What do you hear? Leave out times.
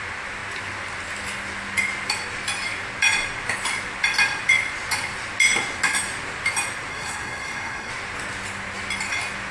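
Metal spoon and fork clinking and scraping against a ceramic plate while eating, in irregular clusters of sharp clinks with short pauses between them.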